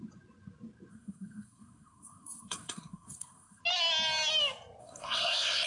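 A cat meowing twice, each meow just under a second long: the first falling in pitch, the second rising then falling. A single sharp click comes shortly before them.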